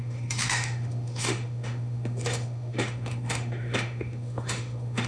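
A person bites into a One Chip Challenge tortilla chip with one loud crunch about a second in, then chews it, with crunches roughly every half second. A steady low hum runs underneath.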